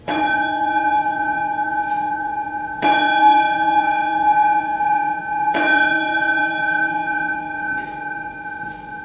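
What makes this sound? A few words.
bell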